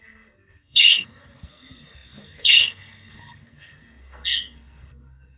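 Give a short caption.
Budgerigars calling.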